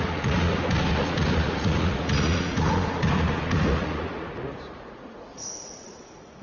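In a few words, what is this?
basketball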